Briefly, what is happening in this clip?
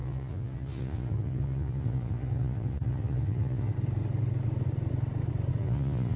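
Motorcycle engine running as it rides along at a steady pace, a steady low hum.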